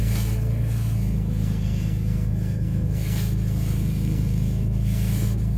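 Porsche flat-six engine idling steadily at about 1,000 rpm while still cold.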